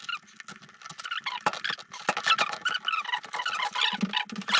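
Hands working on a motocross boot: a busy run of small clicks, taps and rubbing squeaks from the boot's plastic and leather being gripped and pressed.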